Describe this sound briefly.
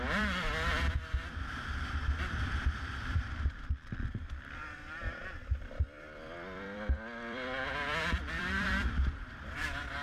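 KTM dirt bike engine racing on a dirt track, its revs rising and dropping again and again as the rider accelerates, shifts and backs off. Heavy wind rumble on the bike-mounted camera's microphone runs underneath, with a few sharp knocks from bumps.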